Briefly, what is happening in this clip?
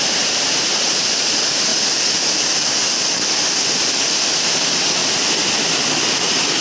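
Steady rush of water from a waterfall and a stream running through a rocky channel, with a couple of brief clicks.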